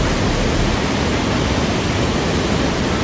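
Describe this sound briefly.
The Rhine Falls: a large volume of falling and churning river water, a loud, steady rush with no breaks.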